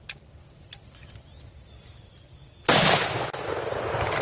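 Two faint clicks, then about three seconds in a single loud rifle shot from a .243 Savage rifle fired at a doe. The report trails off, and a second swell of noise builds near the end.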